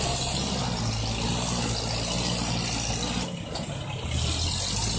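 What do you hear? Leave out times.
Diesel engine of a six-wheel Isuzu dump truck running and revving, its pitch rising and falling again and again as the truck works and manoeuvres.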